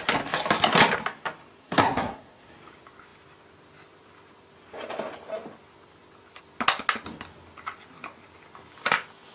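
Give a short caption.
Hard plastic toy dollhouse parts and their cardboard box being handled: clusters of sharp clicks and clattering as the plastic pieces knock against each other and the packaging.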